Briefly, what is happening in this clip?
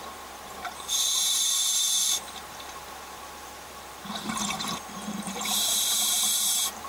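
Scuba diver breathing underwater through a regulator.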